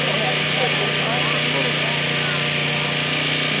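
A small engine running at a steady, unchanging speed, with people talking in the background.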